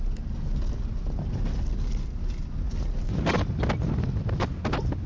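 Vehicle driving on a dirt road, a loud steady rumble with wind buffeting the microphone. A short cluster of sharp knocks comes about three and a half seconds in.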